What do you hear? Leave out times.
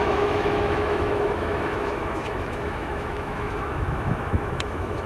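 Airbus A321neo's turbofan engines running at taxi power as the jet turns on the taxiway, a steady rushing hum.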